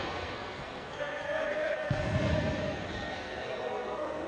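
Futsal ball being kicked and bouncing on a sports-hall floor, with one solid thud about two seconds in, echoing in the large hall.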